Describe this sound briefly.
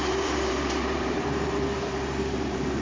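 Diesel engine of a CAT tracked excavator running at work loading dirt into a dump truck, its drone rising and falling in steps as the hydraulics take load through each dig-and-swing cycle.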